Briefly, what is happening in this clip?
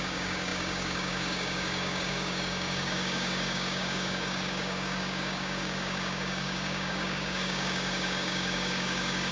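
Backhoe engine idling steadily.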